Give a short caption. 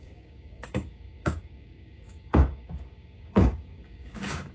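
Hands handling a roll of plastic wrap over paper plans on a workbench: a few scattered knocks and thuds.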